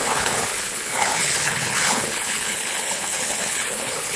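Water from a garden hose spray nozzle jetting onto the mud-caked underside of a side-by-side, giving a steady hiss of spray splashing off mud and plastic.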